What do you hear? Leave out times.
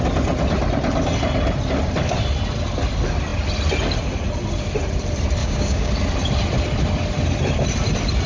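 Passenger coaches of an arriving train rolling past, their wheels running with a steady low rumble and clicking irregularly over the rail joints.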